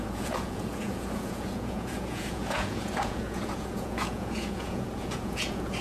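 Hands handling and stretching soft pizza dough on a floured counter and onto a wooden pizza peel: quiet rustling with a few light taps, the sharpest about two and a half seconds in.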